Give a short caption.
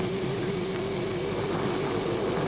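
Steady engine-like roar with a wavering hum running through it, on a worn old film soundtrack. It stands in for the missile's rocket boosters in flight.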